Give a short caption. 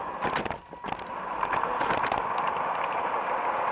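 LGB garden-scale Mallet model train running along its track, heard up close from a camera riding on the train: a steady whirr of motor, gears and wheels with scattered sharp clicks of wheels over the rails.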